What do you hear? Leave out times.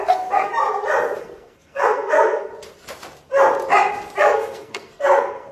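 Shelter dogs barking over and over in quick volleys.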